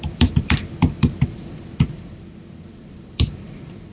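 Computer keyboard being typed on: a quick run of key clicks over the first two seconds as a short line of text is entered, then a pause and one louder click about three and a half seconds in.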